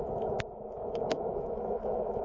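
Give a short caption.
Muffled, steady underwater rushing noise picked up by a submerged camera, with a faint hum and a few sharp clicks.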